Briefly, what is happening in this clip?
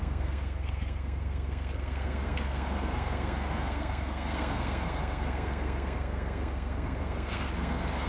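Wind buffeting the microphone over the steady wash of surf on a rocky shore.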